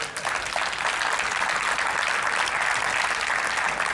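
An audience applauding, building over the first second and then steady.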